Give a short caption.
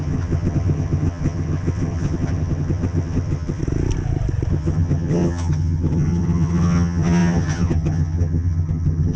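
Trials motorcycle engine running close by.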